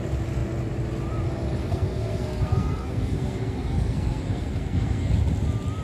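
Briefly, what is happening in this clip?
Boat engine running steadily under a low rumble of wind on the microphone and rushing water.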